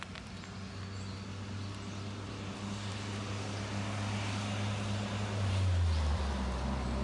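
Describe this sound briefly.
A motor vehicle driving past.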